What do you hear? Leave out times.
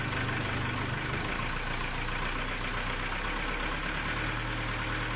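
Inboard marine engine of a small yacht idling steadily, its low note shifting slightly a few times.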